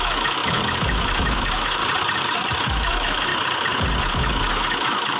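Farm tractor's diesel engine running steadily as the tractor drives, with a low pulse about once a second.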